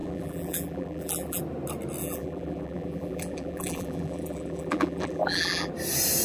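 A person drinking iced tea from a glass mug: a few sharp clicks and gulps in the first half, then a louder breathy hiss about six seconds in.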